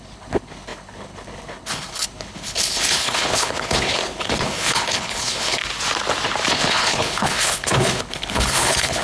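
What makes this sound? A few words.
handling noise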